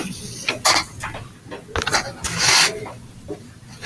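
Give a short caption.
A few sharp clicks and taps from someone working a computer's pen or mouse.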